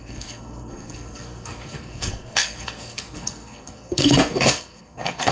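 Instant Pot lid being set onto the pot and closed: a couple of light clicks, then a louder clatter of the lid seating on the rim about three and a half seconds in, followed by a few more clicks.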